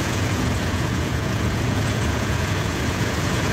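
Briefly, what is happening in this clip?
Wind blowing over the microphone as a steady low rumble, growing slightly louder as a gust builds.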